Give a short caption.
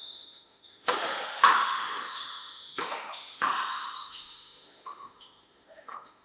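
Frontenis rally: a hard rubber ball struck by strung racquets and smacking off the concrete fronton wall.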